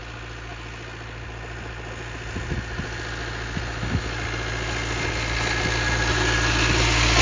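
A car engine running: a steady low drone that grows gradually louder, with louder noise coming up near the end.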